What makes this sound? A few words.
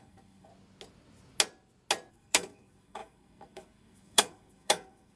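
hammer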